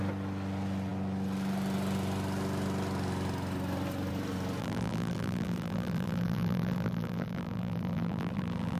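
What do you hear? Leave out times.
Honda self-propelled walk-behind lawn mower's single-cylinder four-stroke engine running steadily while cutting grass, a loud, constant drone at one speed.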